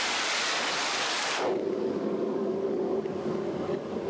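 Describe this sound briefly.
Light aircraft's engine and propeller droning steadily in the cockpit.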